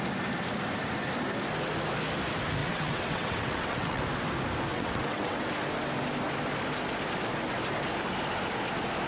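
Heavy typhoon rain pouring down on a street, a steady hiss.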